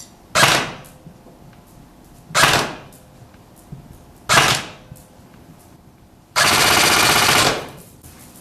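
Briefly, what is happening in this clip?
Tokyo Marui FA-MAS 5.56-F1 electric airsoft gun firing 0.2 g BBs through a chronograph for a velocity test.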